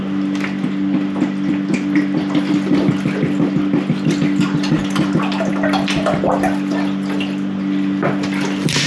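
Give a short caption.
Water pouring and glugging from a large plastic water bottle into the spout of a plastic hydration bladder, in small irregular gurgles and splashes.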